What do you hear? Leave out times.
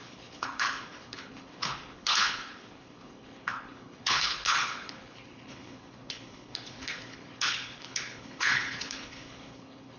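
Hard plastic parts of a snap-together toy RC car clicking and knocking as the body is handled and pried at its snap tabs: irregular sharp clicks, a few louder knocks among them.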